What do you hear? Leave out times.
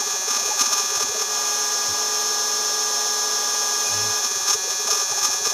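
SDS drill in rotary-only drill mode, running steadily with an even motor whine as its wood bit bores into a timber sleeper.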